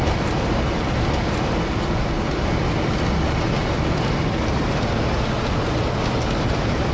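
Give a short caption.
Steady road and engine noise inside the cabin of a moving car, an even noise that is heaviest in the low end.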